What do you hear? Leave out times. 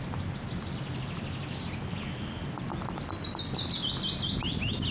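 Small birds singing: scattered faint high chirps.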